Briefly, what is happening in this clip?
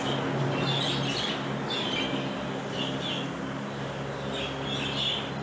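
Many budgerigars chirping and chattering continuously in short, overlapping calls, over a steady low hum.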